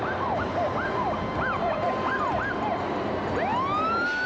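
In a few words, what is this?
siren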